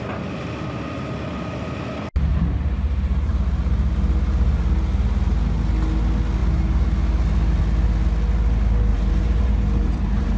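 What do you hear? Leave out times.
Diesel engine and hydraulics of a Kobelco crawler excavator running steadily while it works in deep mud.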